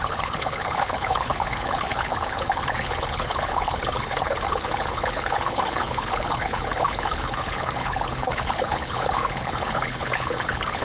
Paper Dome 紙教堂, Nantou County - Water sound
Water sound
Zoom H2n MS+XY
Puli Township, 桃米巷52-12號